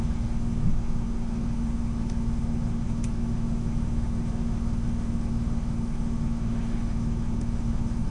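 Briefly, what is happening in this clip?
A steady low hum and rumble, with a few faint, sharp clicks from a flag pick working the pins of a brass Yale six-pin dimple rim cylinder held under a tension wrench.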